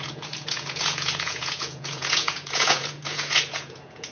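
Packaging of a makeup brush set crinkling and rustling in quick, irregular crackles as it is handled and opened, quieter near the end.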